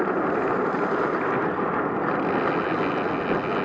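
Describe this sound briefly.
Steady rushing noise of a bicycle ride on wet roads in the rain: tyre hiss and wind.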